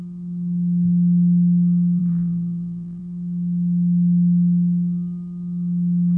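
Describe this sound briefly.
Frosted crystal singing bowls ringing, dominated by one deep steady tone with a fainter higher overtone.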